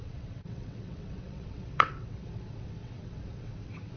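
Low steady room hum with a single short, sharp click about two seconds in.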